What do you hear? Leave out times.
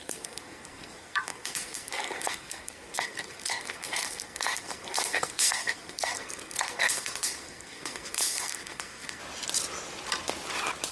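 Large kitchen knife chopping and slicing shallots, chili and green stems on a wooden chopping block: irregular sharp knocks, some in quick runs, with crinkling and crackling in between.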